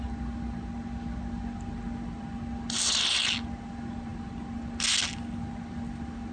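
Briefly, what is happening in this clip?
Short hissing spurts of aerosol carburettor cleaner sprayed through a red straw nozzle into a small brass carburettor jet to clear it: five spurts.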